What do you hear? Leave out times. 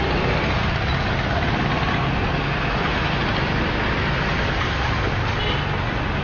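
Steady engine and road noise of a vehicle driving through town traffic, a continuous low rumble with no sharp events standing out.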